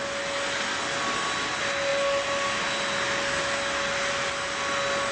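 Vacuum cleaner running with its crevice nozzle drawn along a sliding window track: a steady rush of suction with a constant whine. It cuts off abruptly near the end.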